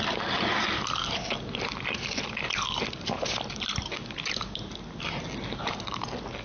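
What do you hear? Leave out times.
Close-miked chewing of naan and biryani.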